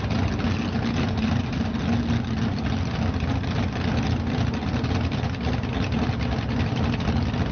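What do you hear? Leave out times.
Drag-racing first-generation Chevrolet Camaro's engine running loudly at the starting line with a steady rumble.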